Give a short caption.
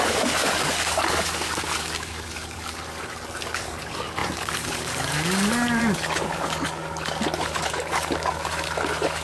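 Dogs swimming in a river: water sloshing and dribbling with scattered small splashes as they paddle.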